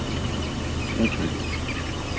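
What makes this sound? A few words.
car engine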